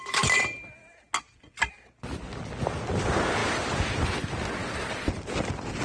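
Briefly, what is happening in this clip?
Canvas tent fabric rustling as it is pulled out and spread over snow.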